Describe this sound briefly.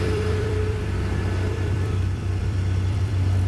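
Heavy diesel engines of a Mitsubishi Fuso dump truck and a Sumitomo HA60C asphalt paver running at work: a steady low drone. The drone changes in level and pitch abruptly several times.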